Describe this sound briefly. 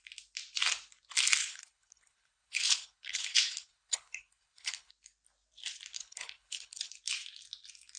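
Plastic piping bag being squeezed, giving irregular crinkling, crackling bursts as small round beads are pushed out of it onto clear slime.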